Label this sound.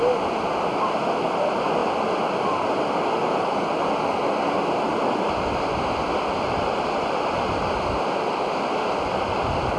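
water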